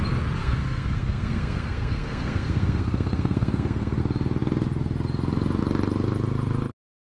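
Motorcycle engine running close by with a steady, fast low putter, mixed with passing road traffic. The sound cuts off abruptly about six and a half seconds in.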